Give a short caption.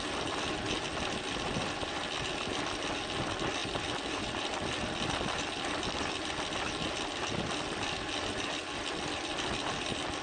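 Bicycle being raced, heard through a camera mounted on the bike: rattling of the bike over road noise.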